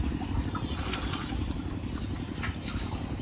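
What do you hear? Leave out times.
Water splashing and sloshing as a seine net full of fish is worked in shallow pond water, with a few sharp knocks and splashes, over a steady low rumble.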